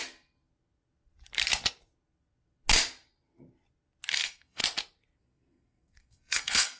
Racking the slide of my 9mm Taurus G2c. Recorded indoors using a Blue-Yeti microphone. Cleaned in Audacity.